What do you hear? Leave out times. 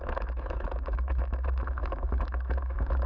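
Continuous rattling rolling noise from a dog-pulled wheeled rig running over a rough forest track, with many small clicks and knocks, and wind buffeting the microphone as a steady low rumble.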